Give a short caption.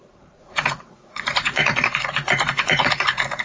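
Typing on a computer keyboard: a single click.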